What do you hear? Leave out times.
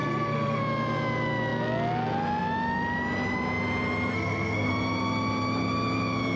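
Fire truck sirens winding up and down, two overlapping.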